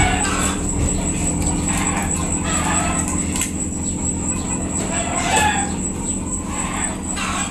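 Fowl clucking in short calls about once a second, over a steady high-pitched whine, with one sharp click about three and a half seconds in.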